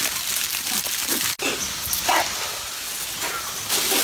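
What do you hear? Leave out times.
A troop of macaques making short, sharp calls amid the scuffling of feeding.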